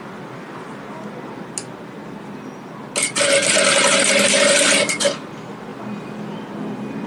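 Industrial sewing machine running in one short burst of about two seconds as a seam is stitched, preceded by a single light click.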